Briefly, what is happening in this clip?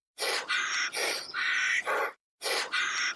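Owl hooting.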